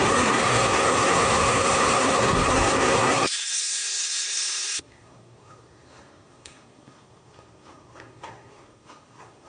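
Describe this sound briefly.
Handheld electric hair dryer blowing on a wet dog's coat, a steady loud rushing with a low hum.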